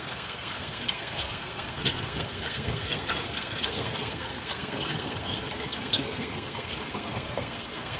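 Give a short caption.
Diesel truck engines running steadily: a concrete mixer truck's engine working as it discharges, with heavy trucks passing on the road.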